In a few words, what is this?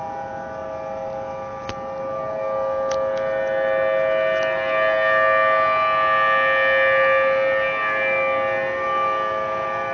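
siren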